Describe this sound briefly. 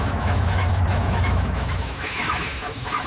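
Airless paint spray gun hissing steadily as it sprays paint onto a ceiling.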